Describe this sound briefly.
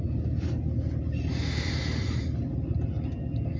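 Steady low engine rumble heard from inside a vehicle cab as a short train of covered grain hopper cars rolls past.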